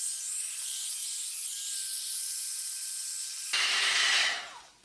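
Amika hot-air blow dryer brush running on its highest setting: a steady rushing hiss of air, thin and high for most of the stretch, then louder and fuller for a moment near the end before fading away.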